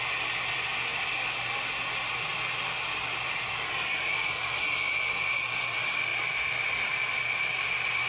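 Handheld gas brazing torch burning with a steady hiss while heating a steel-to-copper tube joint on a refrigerator; the hiss grows louder and sharper about halfway through.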